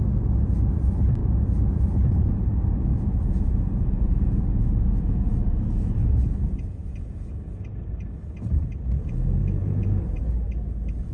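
Nissan car being driven, a steady low rumble of engine and road noise inside the cabin that eases a little about six and a half seconds in. A light, regular ticking at about two to three a second runs through the second half.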